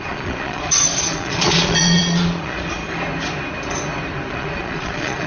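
Steel parts clanking: two sharp metallic knocks about a half and one and a half seconds in, the second ringing briefly, over a steady low hum.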